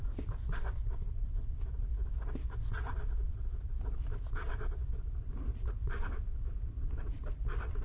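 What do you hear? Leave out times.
Steel mini fude nib of a fountain pen scratching across notebook paper in a string of quick, short strokes as a name is written over and over at speed.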